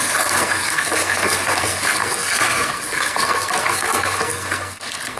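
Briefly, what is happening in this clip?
Water poured from a plastic tub into a bucket of animal-glue granulate while a wooden spoon stirs it, to dissolve the glue.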